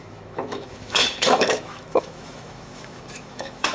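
Clicks, knocks and short scrapes from handling a wooden-backed hand comb with steel tines against a wooden bench while flax fibres are combed. The sharpest knocks fall about a second in and just before the end.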